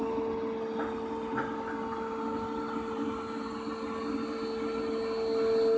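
Electrospindle of a Pade five-axis CNC router running at speed, a steady high whine over a rougher machine hum as the head moves to reposition. The whine swells louder near the end.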